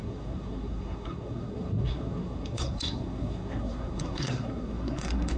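A DSLR camera being handled: a few short, sharp clicks and knocks, the loudest about three and four and a half seconds in, with a few lighter ones after five seconds.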